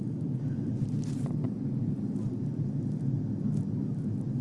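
Steady cabin roar of an Airbus A330 airliner in flight on descent, the engine and airflow noise heard from inside the passenger cabin.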